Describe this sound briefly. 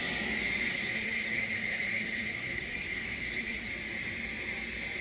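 Steady drone of workshop machinery with several humming tones and a high whine.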